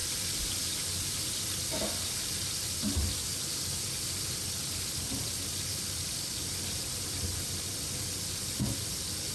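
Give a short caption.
Sea bass fillets shallow-frying in hot oil in a frying pan.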